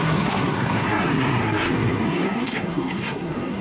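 Motor scooter passing and slowly fading away, with a few short clicks over it.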